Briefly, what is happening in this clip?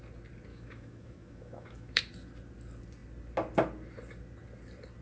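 A person chewing food, faint, over a low steady hum.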